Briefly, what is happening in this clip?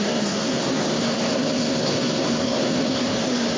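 Parrot AR.Drone 2.0 quadcopter in flight: the steady whine of its four geared electric motors and propellers, wavering slightly in pitch as it manoeuvres.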